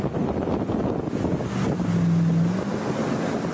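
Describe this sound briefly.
Wake boat engine droning at towing speed, with hissing water spray and wind buffeting the microphone.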